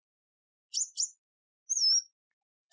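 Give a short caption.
Kingfisher calls.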